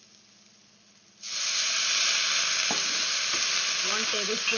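Water poured into a hot pan of sprouts tempered in ghee, flashing to steam and sizzling. The loud hiss starts suddenly about one and a half seconds in and then holds steady.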